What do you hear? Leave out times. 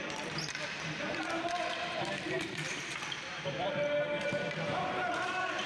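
Ball hockey play on an indoor arena floor: sticks and the plastic ball clacking and knocking on the concrete over and over, with players and spectators shouting, echoing in the rink.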